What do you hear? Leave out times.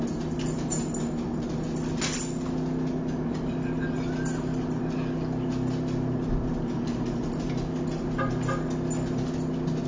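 Forks clinking and scraping against plates during a meal, in scattered light taps, over a steady low hum.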